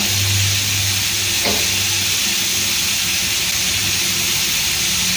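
Potato finger chips deep-frying in hot oil, a steady sizzle, at the end of their frying. Two light taps sound about a second and a half apart.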